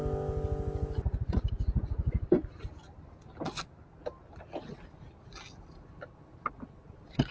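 Motorcycle engine idling with a fast, even pulse, then cut off with a sharp click about two and a half seconds in. After that come a few scattered light clicks and rustles.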